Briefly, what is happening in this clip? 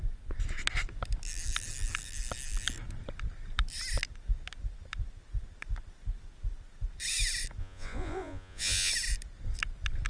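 Fly reel's click-pawl drag ratcheting in several short spells of rapid clicks.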